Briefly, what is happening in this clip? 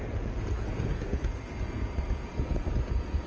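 Model train rolling along the track, heard from a camera riding on the train: a steady low rumble with rapid clicking and clatter of wheels on rails and over turnouts, louder in bursts a few times. A murmur of hall chatter lies underneath.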